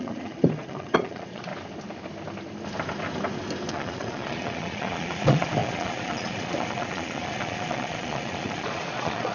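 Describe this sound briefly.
Braised pork ribs in plum sauce bubbling in a clay casserole pot.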